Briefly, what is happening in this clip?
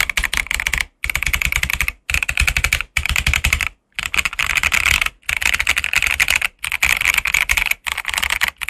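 Feker IK75 V3 gasket-mount mechanical keyboard with a polycarbonate plate being typed on quickly in a typing test: a continuous stream of keystroke clacks.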